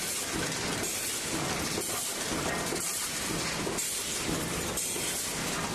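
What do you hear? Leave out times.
Tin-can production machinery running: a steady, rapid, even clatter of mechanical strokes over a continuous hiss.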